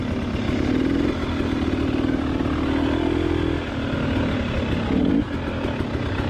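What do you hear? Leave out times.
Two-stroke engine of a 2022 KTM 300 XC-W enduro motorcycle being ridden, the revs rising and falling with the throttle.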